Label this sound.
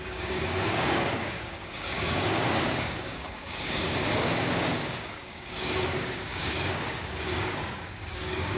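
car engine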